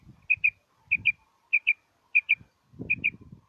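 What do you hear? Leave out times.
Caged common quail calling.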